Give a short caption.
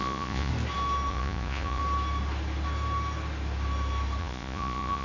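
Mack MR front-load garbage truck reversing: its back-up alarm beeps steadily over the diesel engine's low running rumble. Several sharp bursts of air from the air brakes cut in.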